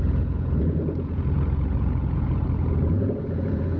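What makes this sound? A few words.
car engine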